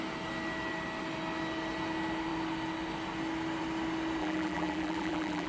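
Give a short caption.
Small wet/dry shop vacuum running steadily with a high motor whine and suction hiss.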